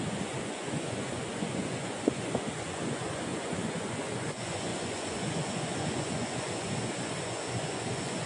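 River water rushing over rocks in a shallow riffle, a steady rush of noise.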